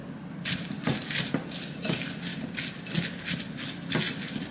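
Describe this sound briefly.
Chopsticks mixing chopped raw beef with sauce in a glass bowl: wet squelching and stirring, with sharp clicks of the chopsticks against the glass.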